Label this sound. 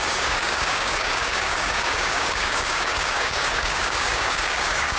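audience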